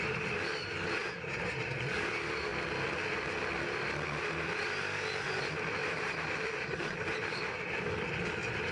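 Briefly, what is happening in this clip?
Monster truck engine running hard at high revs through a freestyle run, heard from inside the cab. It is loud without a break, with many quick rattles and knocks mixed in.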